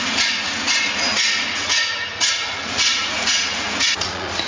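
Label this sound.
hammer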